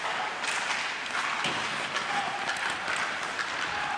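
Ice hockey practice on the rink: skate blades scraping the ice, broken by several sharp clacks of sticks on pucks.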